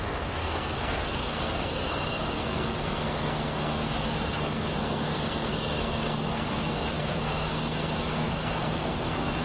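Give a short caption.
BSA Rocket 3 740 cc three-cylinder engine under way on the road.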